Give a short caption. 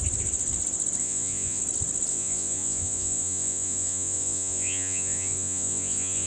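Steady high-pitched drone of insects in the forest, unbroken throughout.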